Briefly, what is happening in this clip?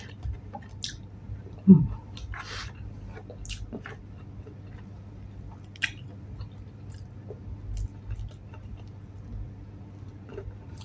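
Close-up chewing and biting of crispy Jollibee Chickenjoy fried chicken: irregular crunches, bites and wet mouth sounds, with a few busier stretches of crunching and paper rustling.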